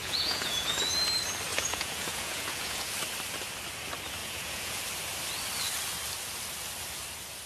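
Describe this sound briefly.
Steady rain falling, with drops ticking on surfaces.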